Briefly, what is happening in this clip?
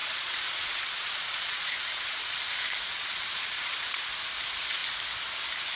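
A bed of hot charcoal and stones hissing steadily.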